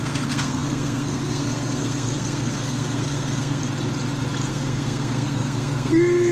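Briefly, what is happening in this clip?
Breaded sheepshead fillets deep-frying in a pot of hot oil: a steady sizzle over a low steady hum.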